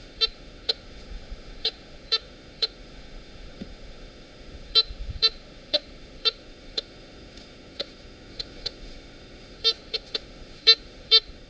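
Metal detector giving short target beeps as its search coil is swept back and forth over buried metal, about two half a second in runs with short pauses between them.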